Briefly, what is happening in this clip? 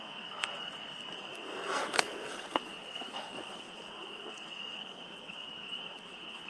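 Outdoor ambience carried by a steady, high-pitched distant chorus drone.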